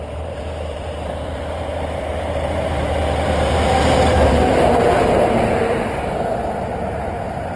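A car passing on the road, its engine and tyre noise swelling to a peak about five seconds in and then fading away.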